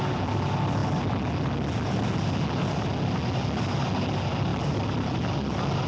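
Loud, steady din of a packed indoor stadium crowd, recorded on a phone's microphone.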